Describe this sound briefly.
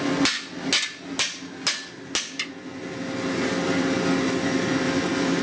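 Blacksmith's hand hammer striking a red-hot steel bar on the anvil.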